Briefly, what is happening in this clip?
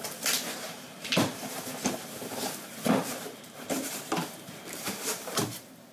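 Taped cardboard shipping box being opened by hand: packing tape crackling as it pulls away and the cardboard flaps scraping and rustling as they are pried up. Irregular scratchy crackles and clicks.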